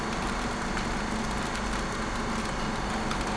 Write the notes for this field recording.
Large air vent of an industrial building humming amidst rain droplets dripping from the roof. Recorded with ZOOM H5.